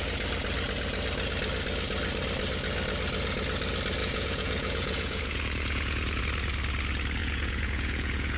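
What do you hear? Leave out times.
Ultralight trike engine running on the ground.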